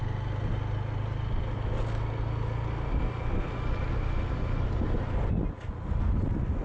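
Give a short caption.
Motorcycle engine running steadily at low riding speed.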